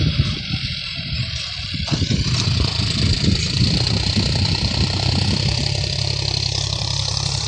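Farm tractor's diesel engine running at a steady pitch while it pulls a disc harrow through dry soil, with a steady high hiss behind it.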